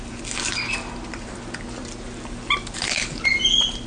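Capuchin monkey giving a few short, high-pitched chirps in the second half, with a couple of brief crunching bites as she eats corn on the cob.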